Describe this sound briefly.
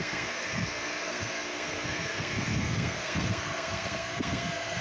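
Steady whirring hum of an electric fan running in the room, with scattered soft low thumps.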